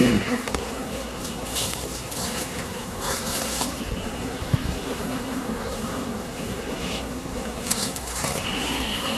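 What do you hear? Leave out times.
Honeybees buzzing on a frame of comb lifted out of an open hive: a steady low hum, with a few faint clicks.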